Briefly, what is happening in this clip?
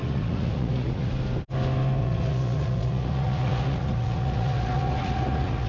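A dinghy's outboard motor running steadily under way, with water rushing past the hull and wind buffeting the microphone.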